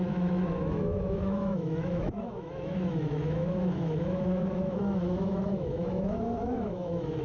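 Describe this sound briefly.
Electric skateboard's dual motors whining as it rides along, the whine rising and falling with speed, over the rumble of wheels rolling on asphalt.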